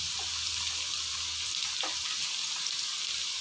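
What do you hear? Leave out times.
Oil sizzling steadily as mini hash brown patties shallow-fry in a pan. A few short clicks come from the tongs and slotted spatula touching the pan as the patties are turned.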